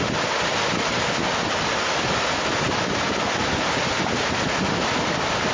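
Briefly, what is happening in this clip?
Steady rush of breaking ocean surf, with wind buffeting the microphone in quick low bumps.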